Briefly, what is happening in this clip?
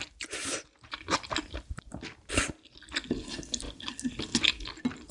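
Close-miked eating of black bean noodle sauce and green onion kimchi: wet chewing and mouth sounds, with a wooden spoon and chopsticks scraping the leftover sauce together on the plate.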